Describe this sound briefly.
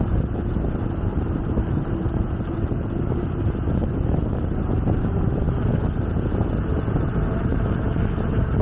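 Wind buffeting the microphone of a camera mounted on a moving bicycle: a loud, steady low rumble without breaks.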